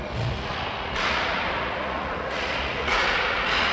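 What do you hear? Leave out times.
Ice hockey game sounds in an arena.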